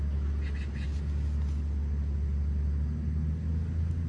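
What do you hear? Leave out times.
A steady low rumble of outdoor background noise.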